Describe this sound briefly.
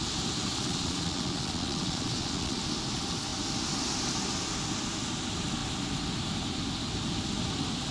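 Small ocean waves breaking and washing up a sandy beach in a steady hiss, over a low rumble of wind on the microphone.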